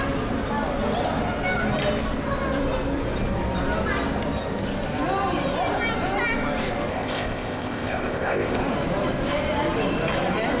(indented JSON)
{
  "title": "Porto, Portugal - Guitarist in the street",
  "date": "2016-08-22 17:19:00",
  "description": "Man playing guitar in the street, Porto, Portugal, Zoom H6",
  "latitude": "41.14",
  "longitude": "-8.62",
  "altitude": "42",
  "timezone": "Europe/Lisbon"
}